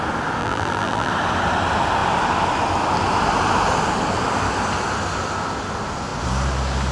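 Road traffic: a car passing on the adjacent road, its tyre noise swelling through the middle and fading, then a low steady hum from about two-thirds of the way through.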